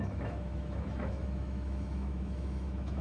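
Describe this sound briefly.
Kobelco SK135SR-3 hydraulic excavator running with a steady diesel drone while its boom, arm and bucket are worked.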